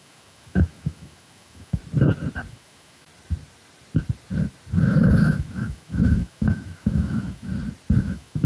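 A cat crunching dry kibble picked up off a wooden tabletop: irregular crunches and clicks with short gaps, and a longer, louder stretch of chewing about four and a half seconds in.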